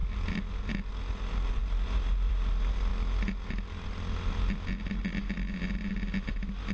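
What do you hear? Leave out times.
Racing kart engine running hard through a lap, heard from a helmet camera with heavy wind buffeting on the microphone.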